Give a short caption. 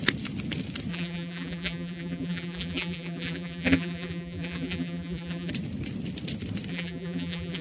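Wood fire burning in a fireplace, crackling with frequent irregular sharp pops over a steady low flame noise.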